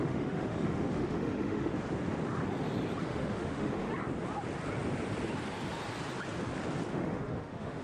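Wind blowing hard across the microphone over a steady rush of water, as a Hobie catamaran sails fast with one hull flying.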